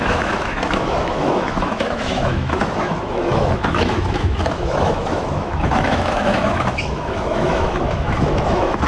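Skateboard wheels rolling on a concrete bowl, a continuous rumble as the rider carves the walls, with a few brief knocks of the board.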